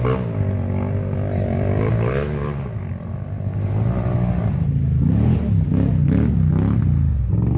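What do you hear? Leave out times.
Several racing ATV (quad) engines revving hard, their pitch rising and falling over and over as the riders throttle on and off, with more than one engine often heard at once.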